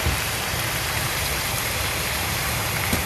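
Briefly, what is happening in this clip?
Chicken thigh pieces sizzling and bubbling in sauce in a frying pan, a steady hiss over a low rumble. A few sharp knocks from the wooden spatula against the pan.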